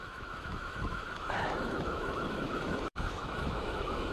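Wind buffeting the microphone over the steady wash of surf breaking on the beach. The sound cuts out for an instant about three seconds in.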